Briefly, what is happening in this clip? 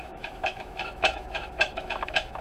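Hand snips biting into the plastic housing of a Roomba charging station, cutting off its lip: a string of irregular sharp clicks and snaps over a faint steady hum.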